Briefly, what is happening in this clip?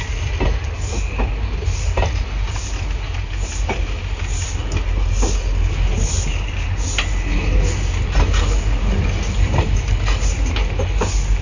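ICF passenger coaches rolling slowly along the rails: a steady low rumble with scattered sharp clicks and knocks from the wheels on the track.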